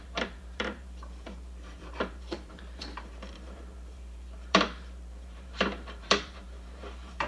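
Scattered sharp clicks and taps, about nine at irregular intervals with the loudest a little before halfway, as a borosilicate glass build plate with glued-on magnets is set down and shifted on a Robo 3D R1+ printer's bed. The plate will not seat because its magnets were glued in upside down and are repelling the printer's magnets.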